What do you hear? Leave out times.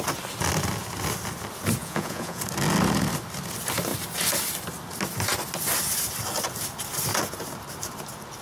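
Bola Professional electric two-wheel cricket bowling machine running, its motors giving a steady low hum.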